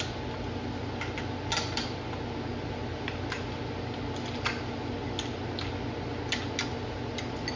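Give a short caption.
Scattered light metallic clicks and clinks of VTEC rocker arms and the aluminium cam-holder assembly being handled and rocked into place on the cylinder head, over a steady low hum.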